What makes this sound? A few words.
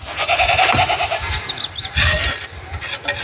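goat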